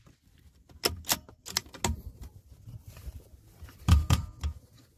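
Sharp mechanical clicks and clacks of a CZ 452 bolt-action .22 rimfire rifle being cycled to eject the spent case and chamber the next round, then a cluster of louder knocks about four seconds in as the rifle is handled.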